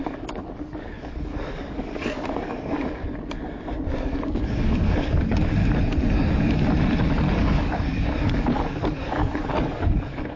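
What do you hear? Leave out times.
Mountain bike rolling along a dry dirt trail: tyres crunching over the dirt, with rattles and sharp knocks from the bike over bumps and a rumble of wind on the microphone that swells and fades.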